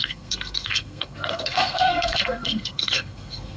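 Metal spoon stirring and scraping a thick, wet bait paste in a plastic cup: a quick run of soft clicks and scrapes that dies away about three seconds in.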